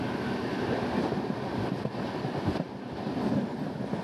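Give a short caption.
Running noise of a moving Indian Railways passenger train, heard from an open window, with wheels clattering over the rail joints.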